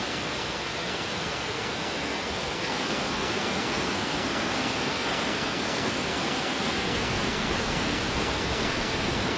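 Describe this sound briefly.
Chaica River waterfall pouring over rocks into a pool: a loud, steady rush of falling water.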